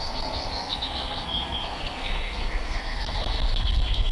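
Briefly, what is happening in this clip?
Wind buffeting the microphone, a loud rushing rumble.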